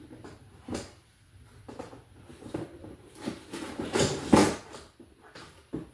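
Hand tools and small items being rummaged through on a cluttered work table: irregular clinks, knocks and rustling, loudest a little past halfway.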